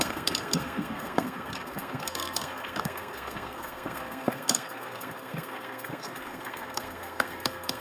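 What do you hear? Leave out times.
Kitchen knife slicing through a block of cheese and tapping on the cutting board, irregular clicks and taps that come in little runs, over a steady mechanical hum.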